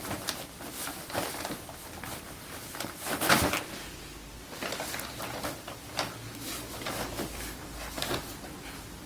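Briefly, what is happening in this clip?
Two cats play-wrestling inside a nylon fabric pet carrier: irregular rustling and scuffling, broken by scattered sharp taps and knocks as paws and bodies hit the fabric and its frame.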